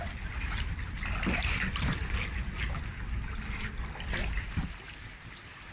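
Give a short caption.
Paddle blades splashing and water sloshing around an inflatable packraft, in short irregular strokes over a low rumble of wind on the microphone.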